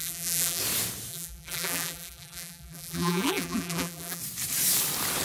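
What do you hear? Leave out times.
Zipper of a Marmot CWM down sleeping bag being run along its track in repeated strokes, with rustling of the bag's nylon shell as it is handled.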